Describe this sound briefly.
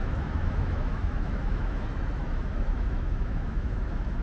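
Steady road traffic noise of a busy city street, with vehicles passing continuously.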